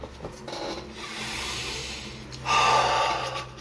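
A person's long, breathy exhale, like a sigh, about three seconds in and lasting about a second, over quiet room noise with a faint low hum.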